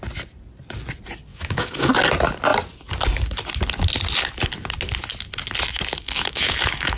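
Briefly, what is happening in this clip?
After a few faint clicks, a foil trading-card pack wrapper crinkles and is torn open by hand.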